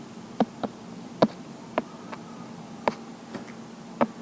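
Stylus tip tapping and clicking on an iPad's glass screen while a word is handwritten: about eight light, irregularly spaced clicks over a faint background hiss.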